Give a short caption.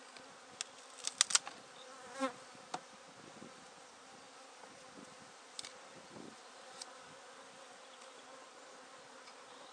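Honeybees buzzing steadily around an opened hive.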